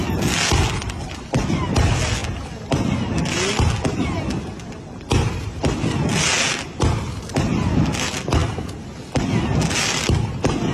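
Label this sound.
fireworks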